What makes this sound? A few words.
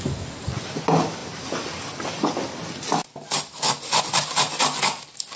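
grater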